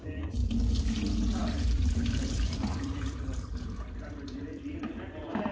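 Water running from a kitchen tap into a stainless-steel sink. It starts about half a second in, runs for about three seconds and then dies away. A sharp knock comes about halfway through.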